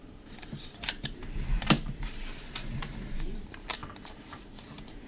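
Trading cards and their packaging being handled, with several faint sharp clicks and light rustling.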